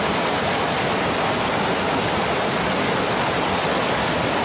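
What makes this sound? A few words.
waterfall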